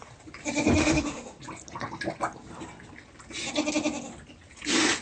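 A goat bleating faintly three times, each call short and evenly pitched, with a short breathy noise near the end.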